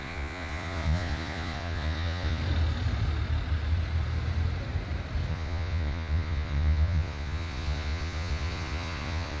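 Steady low rumble of city street noise, with bystanders' voices mixed in.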